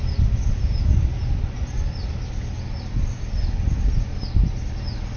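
Small birds chirping over and over in short, high, downward-sliding notes, over a steady low rumble.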